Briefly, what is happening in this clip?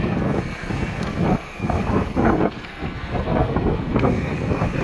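Wind rushing over the microphone of a bike-mounted camera, with tyre and trail noise from a mountain e-bike riding down a dirt trail.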